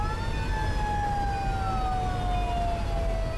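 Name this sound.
fire engine siren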